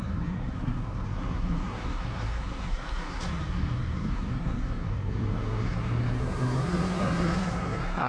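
Nissan 350Z's 3.5-litre V6 engine heard from inside the cabin as the car pulls away and drives, with road noise. The engine note rises slowly through the middle seconds, then holds steady.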